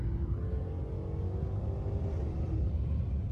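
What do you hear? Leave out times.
Car engines running with people's voices around them.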